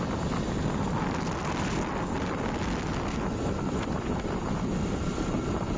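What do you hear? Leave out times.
Strong wind buffeting the microphone on a moving motorbike: a loud, steady rushing noise, with the bike's running and road noise beneath it.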